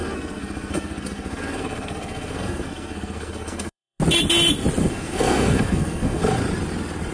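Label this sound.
motorcycle engine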